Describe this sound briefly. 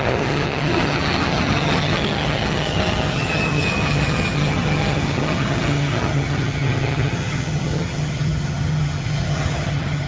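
An A-10C Thunderbolt II's twin General Electric TF34 turbofan engines passing overhead: a steady jet rumble with a high whine that falls in pitch as the aircraft goes by and moves away.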